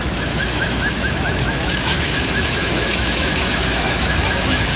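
Large building fire burning with a steady, dense crackling. A faint, fast, high-pitched chirp repeats about five times a second underneath.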